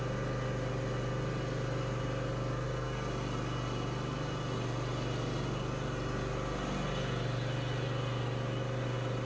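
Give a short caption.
John Deere X300R lawn tractor's engine running steadily as the tractor pushes snow with a front blade.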